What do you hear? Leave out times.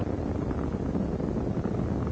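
Steady low rumble of Space Shuttle Atlantis's solid rocket boosters and three main engines during ascent.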